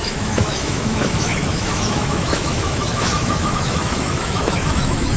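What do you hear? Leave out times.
Steady insect chirring with an even wash of outdoor ambience, with a thin high whine throughout and a few faint ticks.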